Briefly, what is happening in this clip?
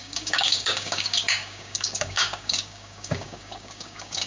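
Batter-coated chicken pieces deep-frying in a pot of hot oil: a busy, irregular crackling and popping. A faint steady low hum runs underneath.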